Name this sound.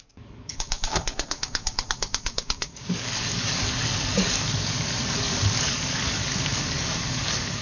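knife chopping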